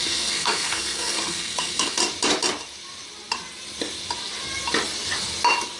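Metal ladle stirring and scraping black chickpeas and spice masala in a pressure cooker while the mix sizzles in hot mustard oil. A quick run of sharp ladle clicks against the pot comes about one and a half to two and a half seconds in; after that the sizzle is fainter, with single knocks of the ladle on the pot, the loudest near the end.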